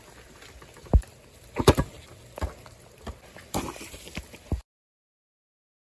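A basketball knocking and splashing along wet asphalt: a series of separate thumps, the loudest pair about two seconds in. The sound cuts to dead silence about five seconds in.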